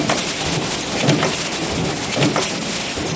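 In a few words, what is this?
stamping press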